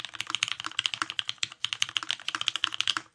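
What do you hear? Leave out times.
Keycult No.2 custom mechanical keyboard with retooled Cherry MX Black linear switches (spring-swapped to 55 g springs and lubed with Krytox 205g0) on an aluminum plate, typed on quickly and continuously.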